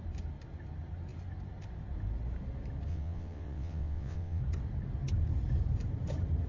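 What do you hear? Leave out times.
Steady low rumble of a moving car heard from inside the cabin: engine and tyre road noise.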